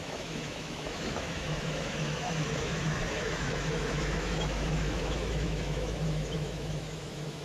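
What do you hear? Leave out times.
Outdoor ambience fading in.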